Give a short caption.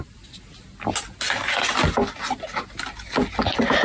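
A person's nonverbal vocal sounds in short, irregular bursts separated by brief quiet gaps.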